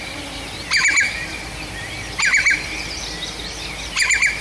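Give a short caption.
Songbird singing.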